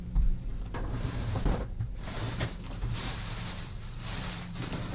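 Soft rustling and scraping of objects being handled, with one knock about one and a half seconds in.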